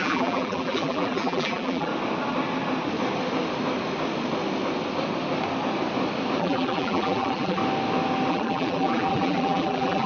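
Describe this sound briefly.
Richpeace single-head computerized pattern sewing machine running, a steady mechanical drone with a few clicks.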